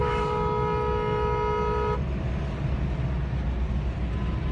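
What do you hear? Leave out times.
Steady low rumble of a car's engine and tyres on asphalt, heard from inside the cabin.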